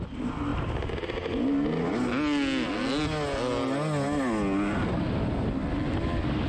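Dirt bike engine racing under throttle, its pitch climbing and dropping several times as the rider works the throttle and gears, loudest through the middle.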